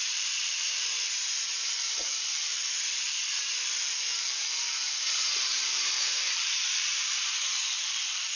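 Electric angle grinder fitted with a sanding disc, running steadily as it sands the face of a wooden door. The sound cuts off suddenly near the end.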